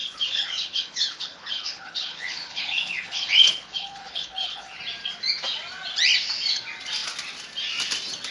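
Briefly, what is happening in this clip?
Caged cockatiels calling over and over in short, rising chirps, a few louder than the rest.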